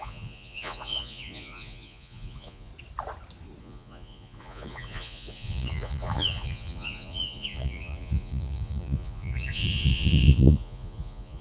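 Small birds chirping in short, sweeping notes. A low rumble sets in halfway through and is loudest near the end, where a buzzing sound lasts about a second.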